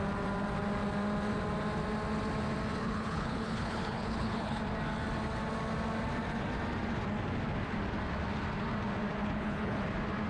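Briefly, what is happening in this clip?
Sport compact race car's engine running hard at racing speed, heard on board the car.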